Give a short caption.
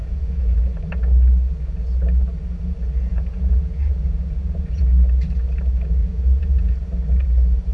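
A fishing boat's engine idling, a steady low rumble with a faint hum above it, and a few light clicks scattered through.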